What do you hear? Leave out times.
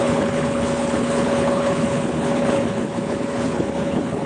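Small boat's outboard motor running steadily, with water and wind noise on the microphone.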